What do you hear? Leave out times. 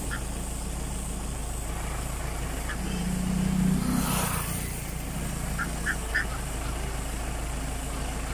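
A flock of domestic ducks quacking now and then over a steady low engine hum.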